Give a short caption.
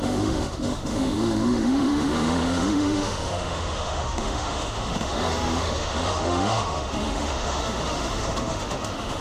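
Dirt bike engine revving up and easing off again and again as it accelerates through the gears, with rising pitch sweeps.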